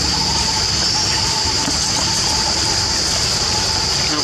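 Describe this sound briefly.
Steady high-pitched insect chorus that runs without a break, with a fainter, lower pulsing insect call beneath it and a few scattered small clicks and taps.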